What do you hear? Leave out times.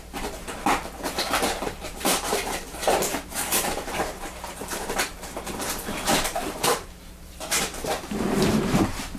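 Irregular clicks, knocks and rustles of small things being handled.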